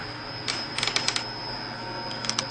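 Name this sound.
lathe chuck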